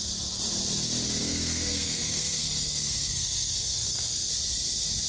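Cicadas buzzing in the street trees, a loud, steady, high-pitched drone that never lets up. Underneath, a vehicle engine passes, loudest about one and a half seconds in, then fading.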